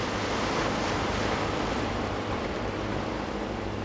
淡水觀海長提, New Taipei City - Wave of sound
Wave of sound
Zoom H2n MS+XY
Tamsui District, New Taipei City, Taiwan